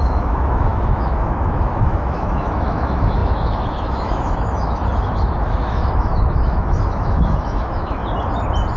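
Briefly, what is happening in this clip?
Small birds chirping and twittering over a steady low rumble of wind on the microphone.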